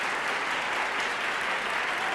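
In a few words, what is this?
applause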